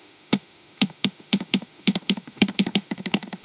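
Stylus tip tapping and clicking on a tablet's glass screen while handwriting letters: a few scattered clicks at first, then a quick run of clicks, several a second, from about half a second in.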